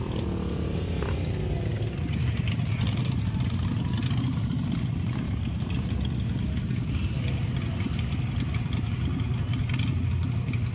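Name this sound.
motorcycle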